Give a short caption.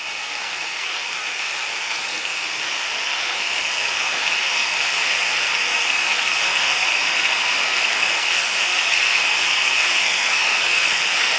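Steam locomotive blowing off steam.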